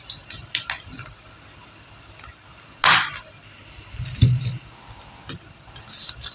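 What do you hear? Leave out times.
Hands handling a small clear plastic journal and its paper inserts: scattered sharp clicks and taps of plastic with short bits of paper rustling.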